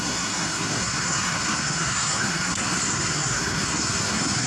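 A motor vehicle engine running with a low, pulsing rumble that grows gradually louder, and a single sharp click a little past halfway.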